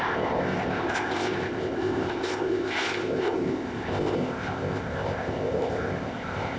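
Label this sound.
jet aircraft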